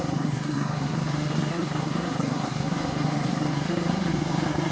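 An engine running steadily at a constant speed: a low, even drone.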